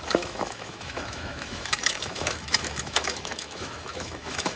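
Mountain bike descending a steep dirt trail: the tyres rumble over the ground while the bike clatters with frequent knocks and rattles over roots and rocks, the sharpest knocks about half a second in and just before the end.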